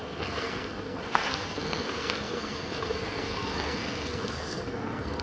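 A plastic bag of white sugar rustling as sugar is scooped and poured from it into a pan of simmering payesh, louder from about a second in, over a faint steady hiss.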